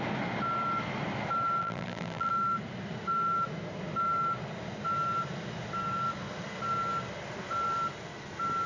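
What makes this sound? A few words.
reversing alarm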